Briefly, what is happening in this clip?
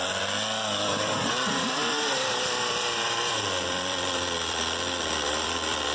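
Volkswagen-engined rail buggies revving hard under load while climbing a steep dirt hill, the engine pitch rising and falling with the throttle.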